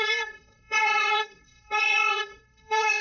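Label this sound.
car horn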